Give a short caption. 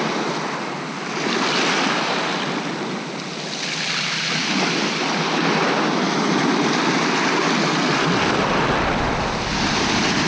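Sea waves breaking and washing up a shingle beach.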